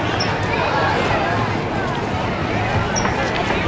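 Outdoor background chatter of a crowd of adults and children on a street, steady and fairly quiet, with no single voice standing out.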